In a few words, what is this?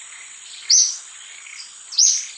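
bird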